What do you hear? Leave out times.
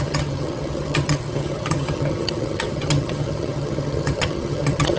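Irregular, scattered clicks of a computer keyboard and mouse.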